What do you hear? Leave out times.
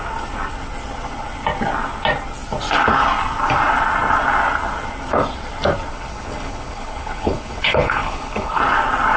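Wooden spoon stirring whole cranberries in a stainless steel saucepan on a hot plate.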